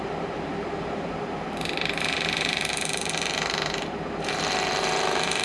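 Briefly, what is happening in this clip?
Wood lathe running with a cedar blank spinning.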